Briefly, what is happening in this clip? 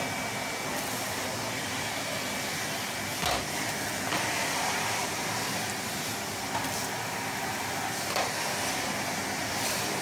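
Numatic Henry HVR200-22 vacuum cleaner running steadily while being used on the floor, with several sharp clicks and knocks scattered through.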